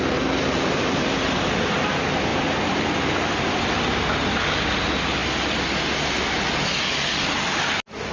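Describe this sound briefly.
Heavy diesel trucks passing on a wet road, their tyres hissing through the water over their engines.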